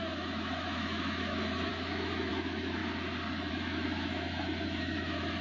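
Borewell drilling rig engine running steadily with a constant low drone, and water gushing and spraying out of the borehole.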